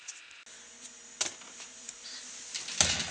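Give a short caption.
Felt-tip marker scratching and squeaking on corrugated cardboard in a quick run of short strokes as letters are written.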